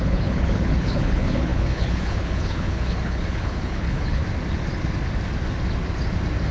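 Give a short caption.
Cruise ferry Ishitegawa's engines and propellers running astern as it comes alongside, a steady low rumble with churning water.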